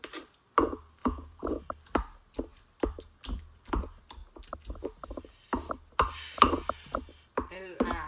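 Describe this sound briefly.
Stone pestle pounding and grinding roasted tomato and chile salsa in a stone molcajete.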